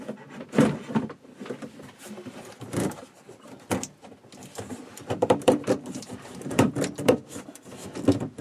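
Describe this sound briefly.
Plastic battery box being worked down into its compartment.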